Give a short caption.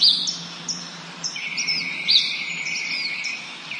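Komodo dragon sounds over small birds chirping.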